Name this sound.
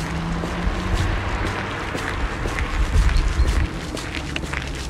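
footsteps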